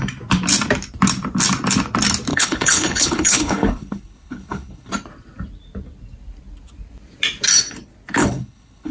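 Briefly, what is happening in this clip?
Metal and plastic lawnmower engine parts knocking and clattering on a wooden workbench as they are handled and set down.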